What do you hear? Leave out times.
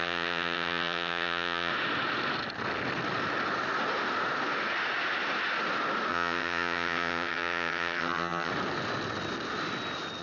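Loud, steady rush of freefall wind over a skydiver's helmet-camera microphone.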